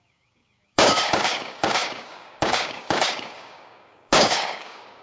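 About six shots from a SCCY CPX-2 9mm pistol, fired at an uneven pace over about three and a half seconds, each shot trailing off in echo.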